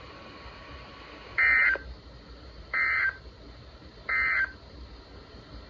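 Three short buzzing data bursts from a weather radio's speaker, each about a third of a second long and about a second and a half apart. They are the NOAA Weather Radio SAME end-of-message code that closes the warning broadcast.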